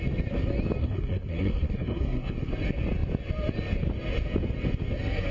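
Cabin sound of a 2013 Scion FR-S driven on track: its 2.0-litre flat-four engine running, mixed with road and wind noise, loud and steady.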